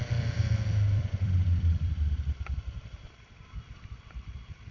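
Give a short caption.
Motorcycle on the move: the engine runs under a steady rush of wind noise, its pitch rising and falling with the revs.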